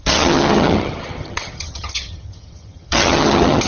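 Two rifle shots from a scoped rifle, about three seconds apart, each followed by a long echo off the surrounding walls. A few light metallic clinks come between them.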